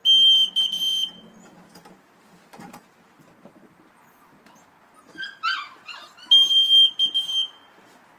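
Dog whistle blown twice, a steady high tone held about a second each time: the signal the Kuvasz puppies have been conditioned to follow. Between the two blasts, the 5.75-week-old Kuvasz puppies whimper and yip.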